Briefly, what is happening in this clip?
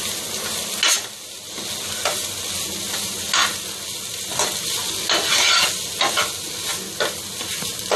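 Metal spatula scraping and knocking against a nonstick kadai at an uneven pace as a thick masala paste with onions and tomatoes is stirred, over a steady sizzle of the frying mixture.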